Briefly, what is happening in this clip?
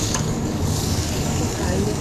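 Food sizzling in a hot pan, a steady hiss, with a utensil stirring it and clicking against the pan a few times, over a steady low hum.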